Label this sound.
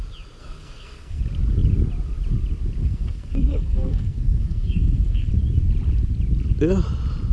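wind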